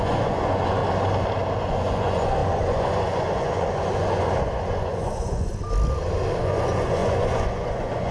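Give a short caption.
Shantui crawler bulldozer's diesel engine running steadily under load as it pushes stone and soil, with a reversing alarm beeping over and over.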